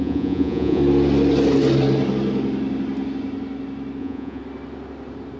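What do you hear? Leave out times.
A motor vehicle passing by.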